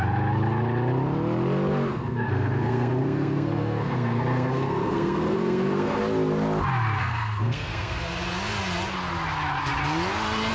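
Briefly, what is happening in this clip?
A car drifting: the engine revs rise and fall over and over as the driver works the throttle, with tyres squealing as they break loose.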